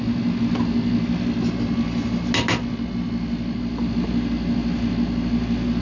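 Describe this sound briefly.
Steady low electrical hum in a small room.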